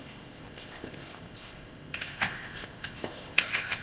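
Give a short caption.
Bolts being turned and tightened at an exercise bike's floor stabilizer.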